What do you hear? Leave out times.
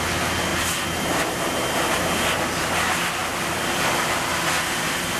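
Laube Magnum Force high-velocity pet dryer blowing through its hose nozzle: a steady rushing hiss of air, wavering a little as the nozzle is moved over the dog's head, with a faint high whistle at times.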